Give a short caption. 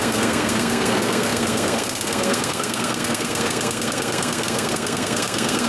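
Briggs & Stratton single-cylinder four-stroke lawnmower engine running steadily with a fast pulsing beat.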